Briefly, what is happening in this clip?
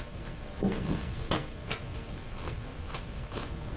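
Carving knife taking short slicing cuts in a pine duck decoy head.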